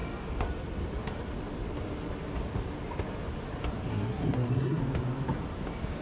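Escalator running with a steady low mechanical rumble under the hubbub of a busy terminal hall, with a few faint clicks. A louder low hum comes in about three and a half seconds in and stops shortly before the end.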